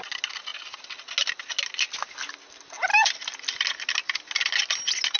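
Plastic timing belt covers being pushed into place by hand on an Audi 2.8 V6 engine: a scattered run of light plastic clicks and clacks, with a brief rising squeak about three seconds in.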